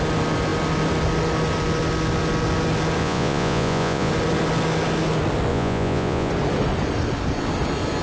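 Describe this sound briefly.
Beta RR50 supermoto's 50cc two-stroke engine running at fairly steady revs while riding, with a thick rush of wind noise on the microphone.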